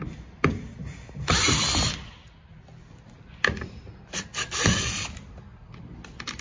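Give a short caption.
Electric drill used as a screwdriver, spinning in about four short bursts as it backs out the small screws of a wall clock's plastic movement cover. Small clicks and knocks from handling the screws and cover come between the bursts.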